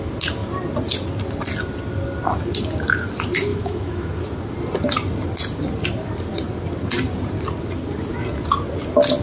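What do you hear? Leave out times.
A person chewing a mouthful of rice and mutton curry eaten by hand, close to the microphone, with many short, sharp, irregular clicks of the mouth.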